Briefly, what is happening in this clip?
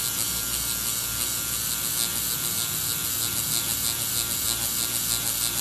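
Quantum One permanent-makeup machine buzzing steadily as its needle cartridge shades latex practice skin.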